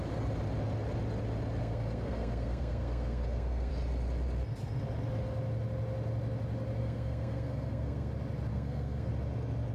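Scania long-haulage truck's diesel engine running under way with road noise, a steady low drone whose lowest component drops away about halfway through.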